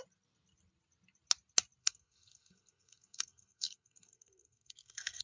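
Eggs being cracked open with a knife over stainless steel bowls: a few separate sharp taps and clicks of blade on shell and steel, then a short crackling cluster near the end as a shell breaks apart.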